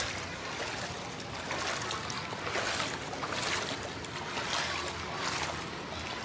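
A person wading through street floodwater, a splashing swish with each stride about once a second, over a steady rush of moving water.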